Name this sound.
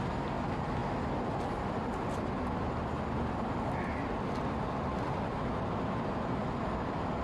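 traffic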